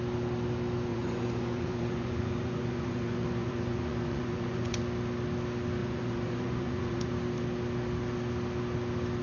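Steady machine hum: a constant rushing, fan-like noise with a steady two-note drone, unchanging throughout, with a couple of faint ticks about four and a half and six and a half seconds in.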